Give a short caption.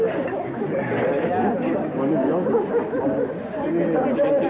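Many voices talking over one another in a large hall: overlapping chatter of a group.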